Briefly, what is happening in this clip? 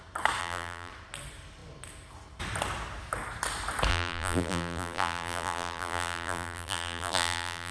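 Table tennis rallies: the ball clicking sharply off the paddles and the table in quick runs, with short pauses between points.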